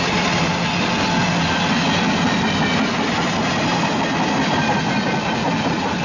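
Double-stack intermodal train's loaded well cars rolling past, a loud steady rush of wheel and rail noise mixed with the hiss of a torrential downpour.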